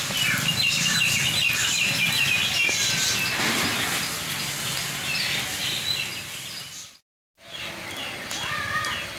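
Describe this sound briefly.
Birds chirping over steady outdoor background noise.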